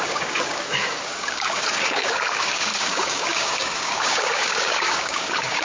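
Water splashing and sloshing at the stream's edge as a hooked wels catfish is grabbed by hand at the bank, with scattered small splashes and clicks, loudest about four and a half seconds in.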